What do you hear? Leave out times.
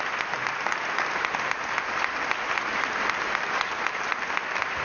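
Concert audience applauding, a dense patter of many hands with single sharp claps standing out.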